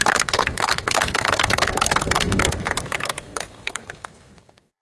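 A small group clapping by hand: irregular, separate claps that thin out and stop about four seconds in.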